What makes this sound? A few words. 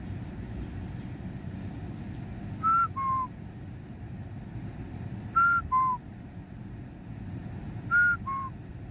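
whistling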